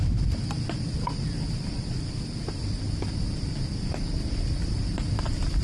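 Steady high-pitched insect chorus, crickets, with scattered light ticks and taps at irregular intervals.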